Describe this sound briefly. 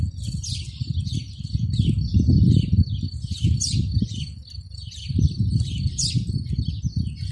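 Small songbirds chirping and twittering continuously.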